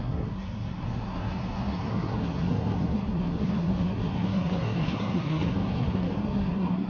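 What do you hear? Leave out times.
Street traffic with an electric tram passing.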